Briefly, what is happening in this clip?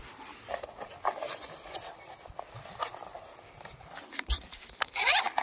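Unpacking handling noise: cardboard and a foam insert rubbing and scraping under the hand.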